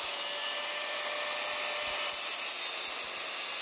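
Power tool running steadily as it cuts notches into the end of a steel exhaust tube.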